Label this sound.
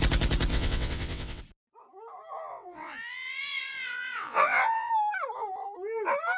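animal cries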